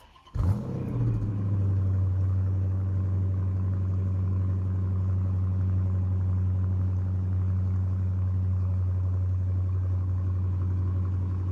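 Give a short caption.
Dodge Challenger R/T's 5.7-litre Hemi V8 cold-started through the stock exhaust.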